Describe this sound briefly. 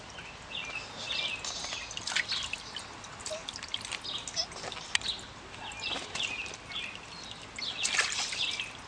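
Water in a paddling pool splashing and dribbling in small, irregular splashes as a baby slaps at it.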